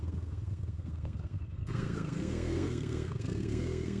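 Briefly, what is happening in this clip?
Enduro dirt bike engine running steadily under way on a trail ride.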